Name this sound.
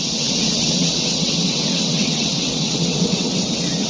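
insects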